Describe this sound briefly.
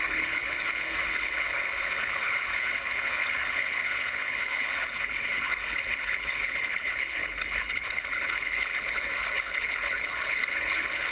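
Dirt-track race car running at racing speed, heard from inside the cockpit: a loud, steady engine and road noise whose pitch rises and falls again and again as the car laps the oval.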